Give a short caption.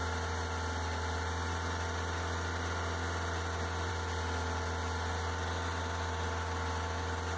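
Chrysler 2.0L DOHC 16-valve 420A four-cylinder engine running with an unexplained noise the owner wants diagnosed.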